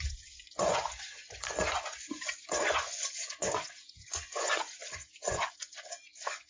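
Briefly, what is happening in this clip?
Raw carp steaks being tossed and rubbed with salt by a gloved hand in a stainless steel mixing bowl, knocking and scraping irregularly against the metal.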